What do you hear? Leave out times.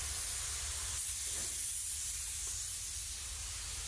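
Gravity-feed compressed-air paint spray gun hissing as it sprays a finish coat of paint, swelling and easing in long passes over a steady low rumble.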